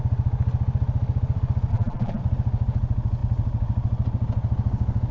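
Polaris Sportsman 570 ATV's single-cylinder engine running at a steady low speed with a regular pulsing beat as the ATV goes down a slope, heard from the rider's seat.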